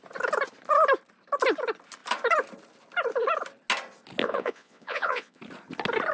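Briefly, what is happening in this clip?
Clicks, knocks and rattles of a screwdriver and metal seat-frame parts being worked on a mini excavator's operator seat, with bursts of short, high squeaks that rise and fall in pitch.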